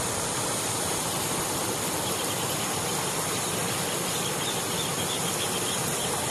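Steady outdoor hiss, with faint insect chirps high up from about two to five and a half seconds in.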